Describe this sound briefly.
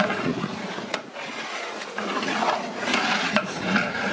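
Long-handled metal ladle stirring thick mutton gravy in a large aluminium pot, scraping and sloshing as green chilli paste is worked in.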